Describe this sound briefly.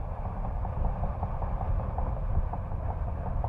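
2016 Range Rover Td6's 3.0-litre V6 turbo diesel running at highway speed, heard at the exhaust from outside the vehicle: a steady low rumble mixed with wind and road noise, with faint regular ticking. It grows gradually louder.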